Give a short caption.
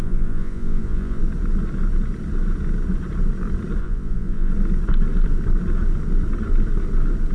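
Steady low rumble of a vehicle rolling along wet paving, with a faint steady hum above it and a few small knocks.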